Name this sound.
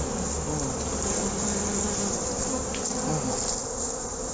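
honeybee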